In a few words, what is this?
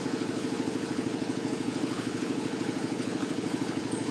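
machine motor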